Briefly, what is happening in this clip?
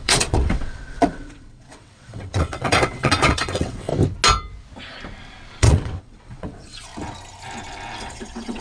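Cookware knocking and clattering as pots are handled, with one loud thunk.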